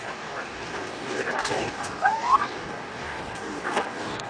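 Raccoon shifting about inside a wire-mesh cage trap, with faint rustles and light clicks. About two seconds in comes a short rising whistle-like call.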